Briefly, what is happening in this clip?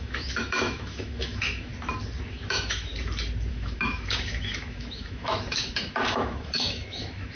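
Chopsticks and a spoon tapping and scraping in ceramic rice bowls during a meal: quiet, irregular clicks and clinks, a few sharper than the rest.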